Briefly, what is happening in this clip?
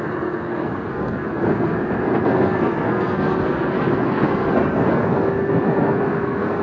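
Electric scooter riding along a cracked concrete street: a steady motor tone that drifts slightly up in pitch and back, over a constant rush of wind and tyre noise.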